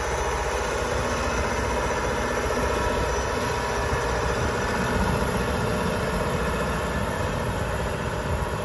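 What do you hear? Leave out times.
Big articulated John Deere 8850 tractor's V8 diesel running steadily under load as it pulls a subsoiler through the field, slowly getting louder.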